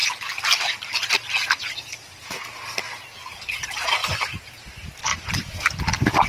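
Water splashing and dripping in a plastic basin as hands swish and lift leafy greens, a run of small irregular splashes and drips. Near the end a louder, lower sloshing begins as a raw chicken is rubbed clean in the water.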